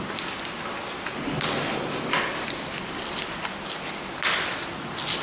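Two sharp clicks about three seconds apart as press-stud buttons on a fabric leg cuff snap into place, with small ticks and rustling as the cuff and its straps are handled.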